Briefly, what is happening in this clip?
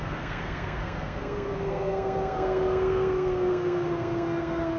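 Blizzard wind blowing steadily with a deep rumble.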